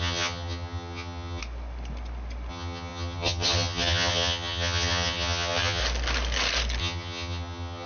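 Thin plastic wrapping crinkling and crackling as it is handled and pulled off, in short uneven spells, sharpest about three seconds in.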